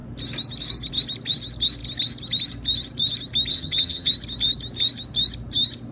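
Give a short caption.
Nestling cage birds begging while a parent feeds them.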